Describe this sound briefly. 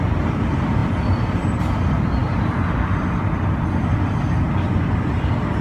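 Steady, muffled low rumble of airport apron noise heard through the terminal window glass, with faint high whines above it. It takes in the jet engines of a taxiing airliner.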